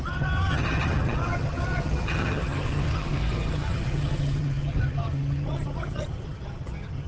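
Footballers shouting calls to each other across an outdoor pitch, with a sharp thump about two seconds in, typical of a ball being kicked. A steady low hum runs through the second half under the play.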